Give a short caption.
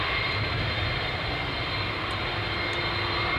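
Jet aircraft engines running at low power while taxiing: a steady rushing noise with a steady high-pitched whine.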